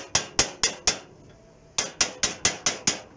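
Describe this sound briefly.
Hammer blows on curved pieces of scrap gas-bottle steel held on an anvil, flattening them into plates.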